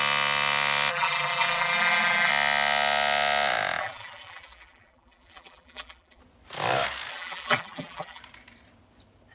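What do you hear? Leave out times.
Corded electric rotary hammer chiseling old stone veneer off a wall.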